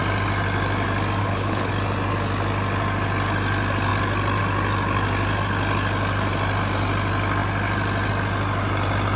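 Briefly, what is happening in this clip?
Sonalika DI 750 tractor's diesel engine running steadily under load while working a rotary tiller, heard from the driver's seat as a constant low hum.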